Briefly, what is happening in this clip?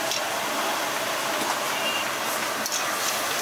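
Busy street-food kitchen noise.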